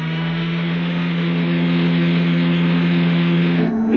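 Light propeller airplane in flight: a steady engine-and-propeller drone at an even pitch, slowly growing louder as the plane approaches, then cutting off abruptly just before the end.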